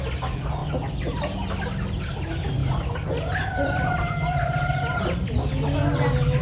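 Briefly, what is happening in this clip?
A flock of chickens clucking as they feed.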